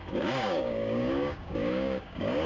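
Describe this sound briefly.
Kawasaki KDX 220 two-stroke single-cylinder dirt bike engine, its pitch rising and falling over and over as the throttle is worked, with a few knocks from the bike over rough ground.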